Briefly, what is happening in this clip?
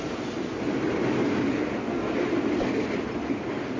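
Diesel-hauled passenger train running through a station.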